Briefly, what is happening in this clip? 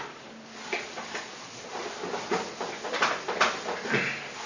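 Whiteboard eraser wiping marker writing off a whiteboard in many quick, irregular strokes.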